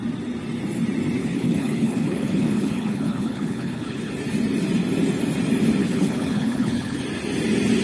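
Passenger train coaches rolling past at close range, giving a steady low rumble of wheels on the rails.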